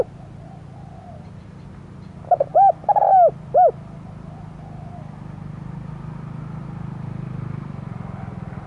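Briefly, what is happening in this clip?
Spotted dove cooing.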